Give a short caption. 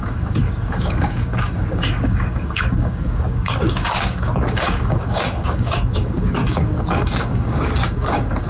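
A person chewing and biting into crispy battered fried fish and fried butterfly shrimp close to the microphone: quiet, scattered crunches and wet mouth sounds.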